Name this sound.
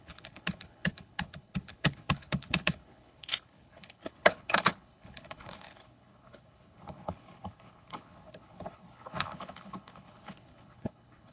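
ink pad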